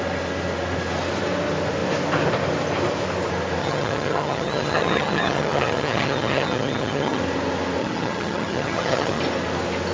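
Hitachi 870 long-reach demolition excavator running steadily while its tool high on the boom works the concrete of the building. There are a few sharp knocks of breaking concrete about one and a half seconds in, and a wavering high squeal through the middle.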